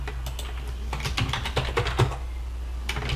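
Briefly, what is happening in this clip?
Typing on a computer keyboard.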